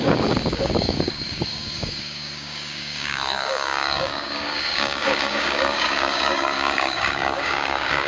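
Radio-controlled model helicopter flying low: the rotor and motor whine runs steadily, and from about three seconds in the sound sweeps up and down in pitch as the helicopter moves past and away. A louder rush of noise covers the first second or so.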